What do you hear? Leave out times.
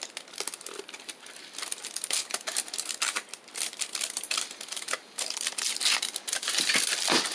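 Chocolate bar wrapper being opened by hand, with irregular crinkling and tearing that comes and goes and a quieter spell in between.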